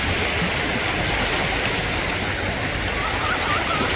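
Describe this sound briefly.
Small sea waves washing steadily over and around black basalt rocks along the shoreline, a continuous low rush of surf and water.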